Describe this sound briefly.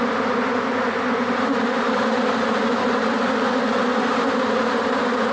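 A swarm of honeybees buzzing in a steady, dense hum as they fly around and cluster on the hive boxes, moving into a new hive.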